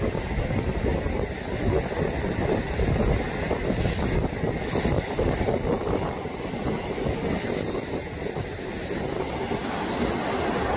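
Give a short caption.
Strong wind buffeting the microphone over the steady wash of large lake waves breaking against a seawall and rock breakwater, a continuous gusty rumble with no distinct single crash standing out.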